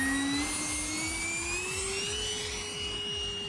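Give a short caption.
130 mm electric ducted fan of a large RC jet spooling up for the takeoff roll: a whine rising steadily in pitch.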